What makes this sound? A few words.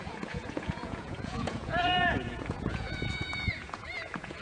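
tennis rally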